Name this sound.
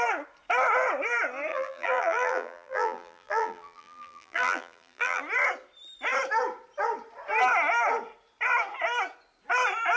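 puppy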